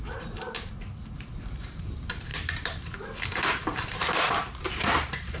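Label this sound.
drill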